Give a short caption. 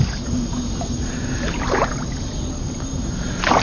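Handling noises on a floating dock: scattered knocks and thumps, with water sloshing against the dock.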